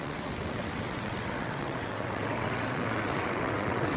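Steady road traffic noise from cars and vans driving along a street, with a low engine hum that grows a little louder in the second half.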